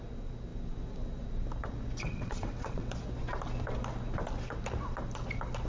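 A table tennis rally: the ball clicks sharply off the rackets and the table in a quick, irregular run of hits from about one and a half seconds in.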